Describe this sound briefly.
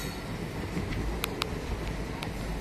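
Passenger train rolling slowly out of a station yard, heard from beside a coach: a steady rumble of wheels on rails with sharp clanks as the wheels cross points.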